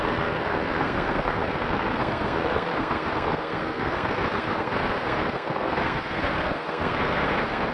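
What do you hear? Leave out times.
Onboard sound of a Multiplex Cularis electric motor glider in flight: a quieter rush of airflow.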